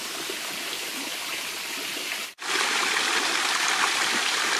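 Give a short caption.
Water running in a shallow creek.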